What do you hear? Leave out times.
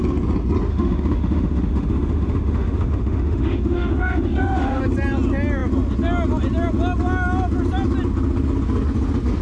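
A dirt late model's crate V8 idling steadily with its hood open while the crew works over the engine. It has been running rough, and the cause turns out to be a loose spark plug that came out with its plug wire.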